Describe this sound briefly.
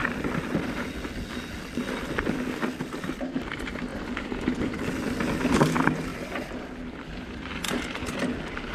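Mountain bike ridden over a dry, rocky dirt trail: tyres crunching over gravel and leaf litter and the bike rattling and knocking over bumps, with wind noise on the mic.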